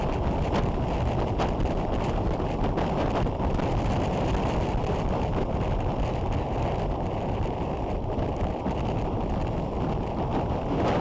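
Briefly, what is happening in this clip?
Wind noise buffeting the microphone of a camera on a moving motorcycle, a steady low rush that covers the motorcycle's running at road speed, with brief crackles of gusting now and then.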